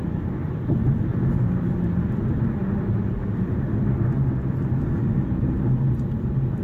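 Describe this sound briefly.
Steady low rumble of road noise inside a car's cabin while it drives at freeway speed.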